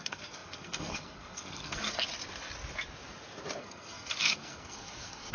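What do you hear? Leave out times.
Mason's trowel scraping and working lime mortar against stone in irregular short strokes.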